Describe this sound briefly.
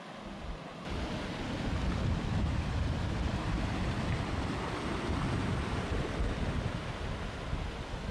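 Creek water pouring over small falls and cascades into pools, a steady rush.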